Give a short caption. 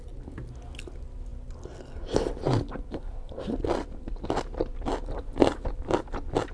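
Close-miked eating sounds of a person biting and chewing food: a steady run of crunches and mouth clicks, with several louder crunching bites spread through.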